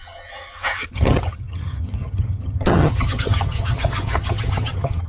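Garden hose spray nozzle hissing as water sprays at a dog snapping at the stream; it starts suddenly and loudly about two and a half seconds in and cuts off about two seconds later. Other short clip sounds come before and after it.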